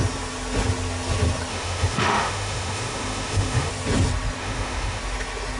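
Metal spoon knocking and scraping in a pan of fish curry, a few soft knocks and one louder sharp clunk about two seconds in, over a steady low hum.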